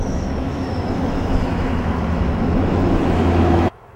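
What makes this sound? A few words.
train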